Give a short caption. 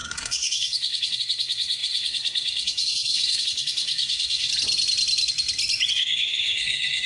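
Fischer's lovebird singing a long 'ngekek' chatter.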